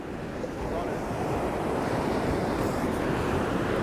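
Surf breaking and washing up a sandy beach, a steady rushing that grows a little louder about a second in, with wind buffeting the microphone.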